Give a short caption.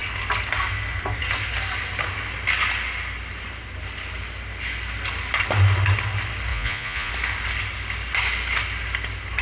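Hockey skates scraping and carving on rink ice, with sharp clacks and knocks from sticks and pucks scattered through.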